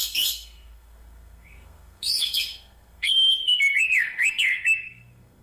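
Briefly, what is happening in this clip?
Orange-headed thrush singing loudly.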